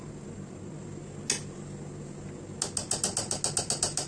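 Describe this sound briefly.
Metal fork clinking against a steel pot.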